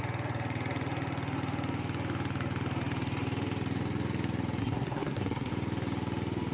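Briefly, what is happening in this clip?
The engine of a 1967 Sears Custom 6 garden tractor is running steadily.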